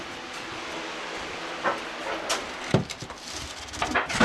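Plywood cabinet panels being handled and set against each other: separate wooden knocks, then a rapid run of knocks and scrapes that is loudest near the end.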